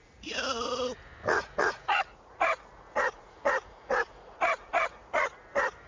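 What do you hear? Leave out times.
Dog barking and howling in a steady rhythm.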